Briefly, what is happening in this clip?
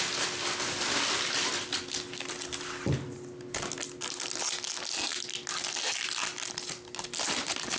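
Foil wrappers of 2010 Bowman Chrome baseball card packs being torn open and crinkled by hand, in irregular bursts of crackling.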